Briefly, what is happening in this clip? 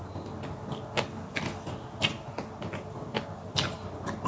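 Close-miked chewing.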